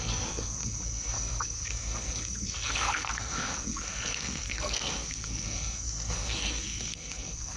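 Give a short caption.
Small boat moving along a river as a fishing trotline is worked by hand: irregular water splashing and lapping with handling knocks, one sharp knock late on, over a steady high insect drone.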